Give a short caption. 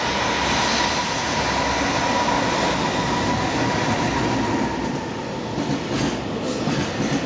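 Long container freight train running through a station at speed, its wagons' wheels clattering over the rail joints in a fast, continuous run of clicks.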